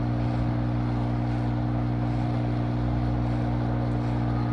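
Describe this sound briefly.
Hot air rework station blowing hot air onto a laptop motherboard, its airflow turned down to setting 5.5.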